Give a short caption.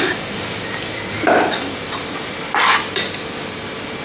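Metal spoons clinking and tapping against enamel bowls and a cake tin as batter is scooped and poured. A few light ticks.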